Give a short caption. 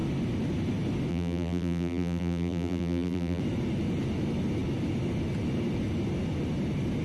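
Cabin noise of a jet airliner in its climb, heard from a window seat: the engines and rushing air make a loud, even low rumble with a faint steady high whine over it.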